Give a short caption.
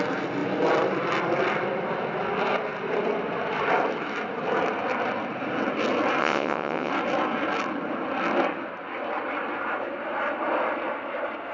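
F-16 fighter jet flying a display pass.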